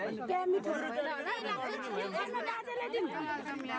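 Several people talking over one another: steady overlapping chatter of a small group.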